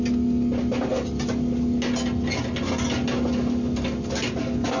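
Irregular clinks and rattles of metal parts being handled: a propane hose and regulator worked through a sheet-steel grill cart frame, over a steady low hum.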